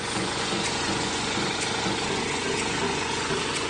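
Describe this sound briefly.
Engine of a Kohler-powered 10 hp power tiller running steadily as the tiller works between sugarcane rows.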